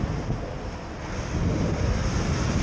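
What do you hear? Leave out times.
Wind buffeting a helmet camera's microphone while cycling, over the low rumble of city traffic with vans and trucks nearby.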